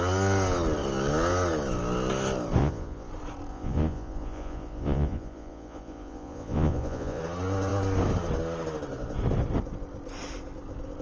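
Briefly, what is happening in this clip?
Kawasaki KDX 200 two-stroke dirt bike ridden over a snowy, rutted track.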